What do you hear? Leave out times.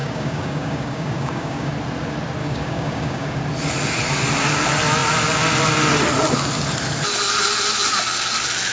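Jeweler's rotary drill running with a steady motor hum as its bit drills into a small cast silver bell.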